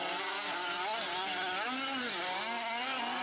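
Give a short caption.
Several 5th-scale gas RC trucks' small two-stroke engines racing, each pitch rising and falling as the throttles open and close through the corners.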